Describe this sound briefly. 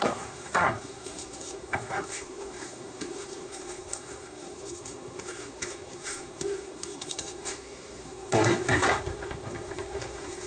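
Gloved hands patting and pressing raw ground-meat meatloaf mixture into a loaf on a stone slab: irregular soft pats and slaps.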